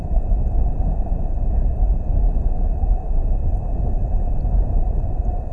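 Wind buffeting an outdoor camera microphone: a steady, gusting low rumble with no bird calls, and a faint constant high whine underneath.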